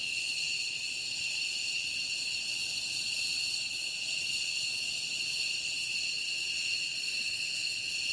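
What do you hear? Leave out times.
F-15J fighter's F100 turbofan engines running at ground idle on the parked jet: a steady, high-pitched turbine whine over a rushing background.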